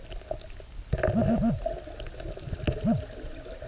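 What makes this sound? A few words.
underwater bubbles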